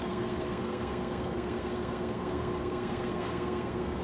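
A steady machine hum with a few fixed tones, with faint rustles and light ticks as pepper is sprinkled from a small paper packet.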